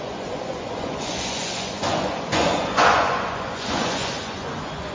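Bubble film production machine running: a steady machinery drone, broken by several sudden rushes of hiss, the loudest about two and a half seconds in.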